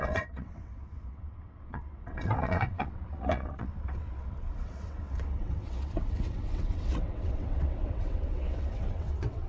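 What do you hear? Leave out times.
Steady low rumble inside a railway couchette compartment.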